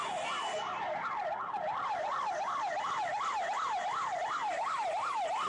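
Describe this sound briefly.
Vehicle siren in fast yelp mode.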